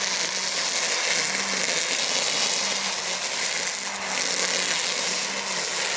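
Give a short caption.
EGO Power+ cordless brush cutter running steadily, its electric motor giving a faint hum under the steady hiss of the spinning cutting head slashing through tall grass.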